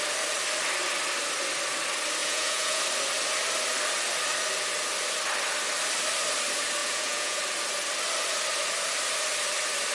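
Small quadrotor drone's motors and propellers running in flight, a steady whir with a held tone whose pitch wavers slightly.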